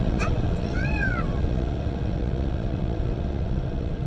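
Steady low rumble, with a short high squeal that rises and falls about a second in, just after a brief upward chirp.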